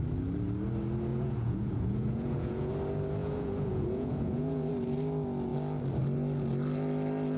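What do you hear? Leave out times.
Tuff truck's engine revving hard and easing off again and again, its pitch rising and falling repeatedly under load.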